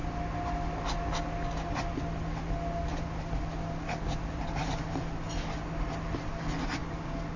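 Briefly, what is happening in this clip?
Pen writing in cursive on lined notebook paper: short, irregular scratches and light taps as each letter and stroke is formed, over a faint steady hum.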